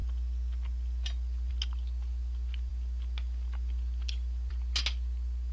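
Sparse light clicks and taps over a steady low hum, with a sharper double click about four and a half seconds in.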